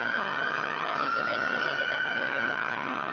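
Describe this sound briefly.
An emergency vehicle's siren wailing.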